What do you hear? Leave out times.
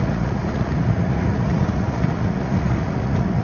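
Steady road and engine noise inside the cabin of a car cruising on a highway.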